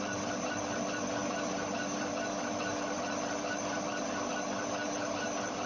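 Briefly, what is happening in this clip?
Laser engraver raster-engraving plywood: the gantry head shuttles rapidly back and forth, giving a fast, even, buzzing rattle over a steady machine hum.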